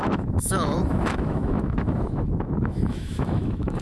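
Wind blowing across the microphone: a steady low rumble throughout.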